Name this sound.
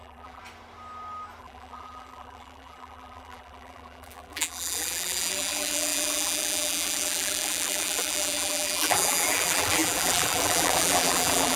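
motor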